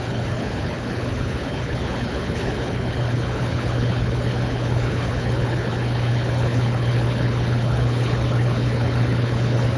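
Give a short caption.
Paper straw production-line machinery running steadily: a constant low hum over even mechanical noise, with no distinct strokes or clicks.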